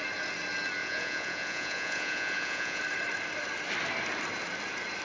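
Automatic arc welding by a column-and-boom welding machine on a steel drum's seam, heard as a steady hiss with a steady high whine. A short louder burst comes about four seconds in.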